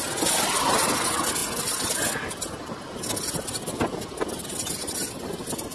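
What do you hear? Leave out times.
A lorry passing close alongside a bicycle.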